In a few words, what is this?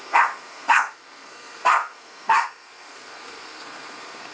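dog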